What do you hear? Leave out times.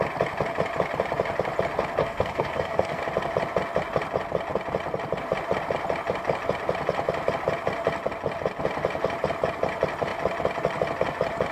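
Small vintage stationary engines running steadily with an even, regular beat, driving belt-driven water pumps.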